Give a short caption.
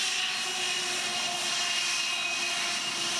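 Boeing 777's twin jet engines running as it taxis and turns on the runway, a steady jet noise.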